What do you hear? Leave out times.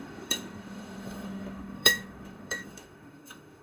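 Cutlery and dishes clinking now and then, a few sharp clinks.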